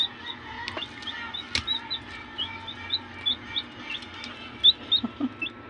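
A baby chick peeping over and over, short high chirps at about three a second.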